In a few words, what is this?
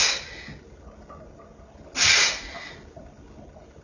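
breathing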